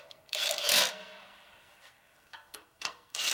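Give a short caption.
A scattering of faint, short clicks and knocks with near quiet between them.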